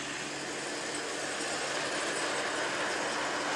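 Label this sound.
tractor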